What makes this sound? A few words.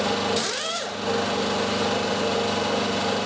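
air ratchet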